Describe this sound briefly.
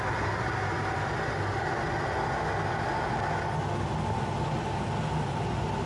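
Steady mechanical hum and air noise inside an enclosed Ferris wheel gondola: a constant low drone with a faint higher whine over it.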